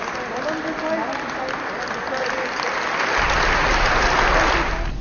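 Audience applause with a few voices underneath. The clapping swells and then stops abruptly about five seconds in.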